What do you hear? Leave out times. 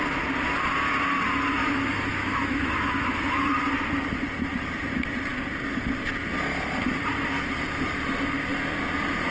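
KTM 990 Adventure's V-twin engine running at a steady pace while riding a dirt track, heard from a helmet-mounted camera, under an even rushing noise.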